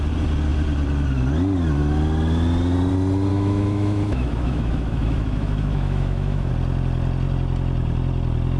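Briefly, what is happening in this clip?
Motorcycle engine running under the rider.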